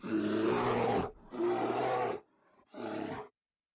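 A bear roaring three times in the intro, in deep, rough roars; the third is shorter and quieter than the first two.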